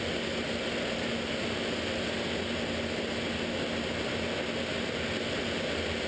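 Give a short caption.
BAC Jet Provost's single Viper turbojet and the rush of air over the canopy, heard inside the cockpit in flight: a steady, loud, unchanging noise with a constant low hum under it.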